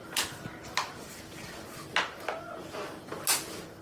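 Clear plastic yoghurt pot clicking and crackling as a dog licks it out between its paws: four sharp clicks, roughly a second apart.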